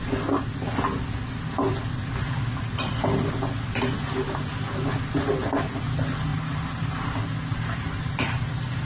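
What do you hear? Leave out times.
Wooden spatula stirring and scraping diced potato, carrot and minced chicken around a stainless steel pot.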